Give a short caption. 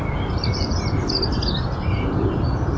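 Several small songbirds chirping and singing at once, short calls and phrases throughout, over a steady low rumble.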